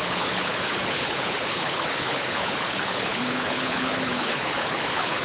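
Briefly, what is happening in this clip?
Mountain stream rushing over rocks: a steady, even rush of flowing water.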